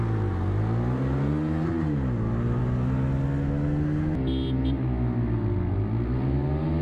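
Bajaj Pulsar N150's single-cylinder engine accelerating hard from a standstill, revs climbing and dropping back at each upshift, with wind rushing past. A little past halfway it cuts to a TVS Apache RTR 160 4V's single-cylinder engine, also pulling hard through the gears.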